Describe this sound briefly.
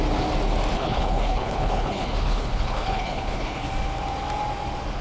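Wind rumbling on the microphone and bicycle tyres running over a paved cycle path, with road traffic passing alongside.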